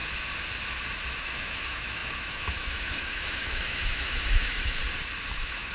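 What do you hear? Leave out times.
Waterfall falling close by: a steady rushing hiss of water and spray with no letup.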